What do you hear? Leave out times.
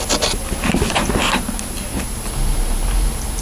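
Samsung WF9700N3W front-loading washing machine on its wool cycle, the drum turning gently with a load of wet blankets: irregular clicks and swishes of fabric and water.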